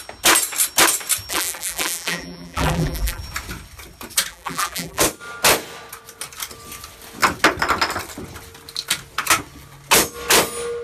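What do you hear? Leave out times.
A fast string of gunshots from a timed cowboy action shooting stage, shot after shot in quick succession, with steel targets ringing as they are hit.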